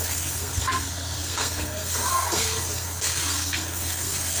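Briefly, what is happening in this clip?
Dishes and cutlery clinking and knocking off and on.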